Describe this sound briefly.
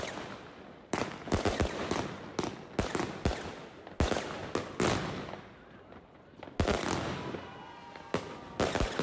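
Fireworks going off across a neighbourhood.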